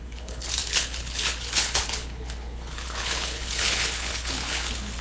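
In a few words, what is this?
card pack wrapper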